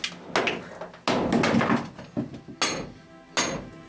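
Steel bar and sledgehammer blows on a stone foundation wall around a cast iron sewer pipe, breaking it out: about six sharp, irregularly spaced metallic strikes.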